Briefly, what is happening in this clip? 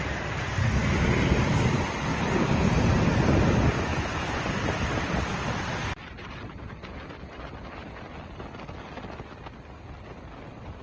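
City street traffic.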